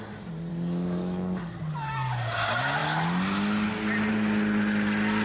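Drift car's engine revving with its tyres squealing through a slide: the revs fall away to a low point about two seconds in, then climb back and hold high while the tyre squeal grows louder.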